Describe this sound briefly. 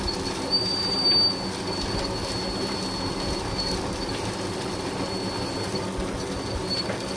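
Lesu PC360 RC hydraulic excavator running.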